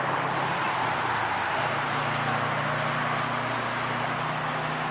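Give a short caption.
Metro Local city bus idling at the stop, a steady running noise.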